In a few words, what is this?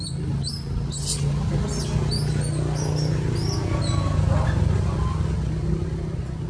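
monkey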